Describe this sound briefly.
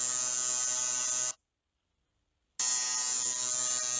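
Tattoo machine buzzing steadily while tattooing the skin of a neck.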